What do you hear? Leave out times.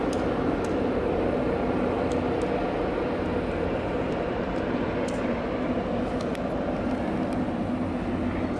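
Maryland Midland freight train running by, with EMD diesel locomotive engines and rolling freight cars making a steady, continuous sound.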